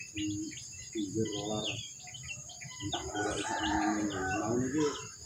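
Young bird chicks peeping: many short, high cheeps in quick succession.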